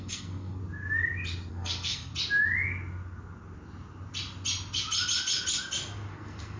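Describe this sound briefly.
Small songbird chattering.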